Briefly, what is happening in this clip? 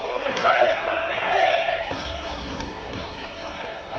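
Ultimate frisbee players shouting and calling to each other, echoing in a large sports hall, with running footsteps thudding on the wooden court.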